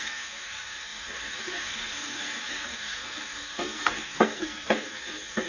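Minced pork and garlic sizzling in hot oil in a wok, a steady hiss. From about three and a half seconds in, a spatula knocks and scrapes against the wok several times as the meat is pressed apart so it doesn't clump.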